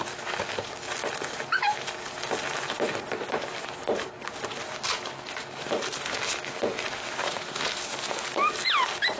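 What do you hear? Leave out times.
A nylon snowsuit rustling and crinkling as a toddler is dressed in it.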